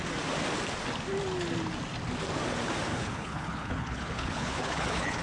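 Steady rushing outdoor noise of wind on the microphone, with a couple of brief clicks at the very start.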